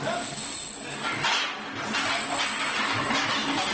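Loud, rough shouting in several bursts from the lifter and the people around the rack as a heavy barbell is driven up from the box.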